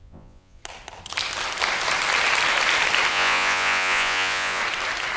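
Audience applauding. It starts about half a second in after a short lull, builds quickly, and eases off slightly near the end.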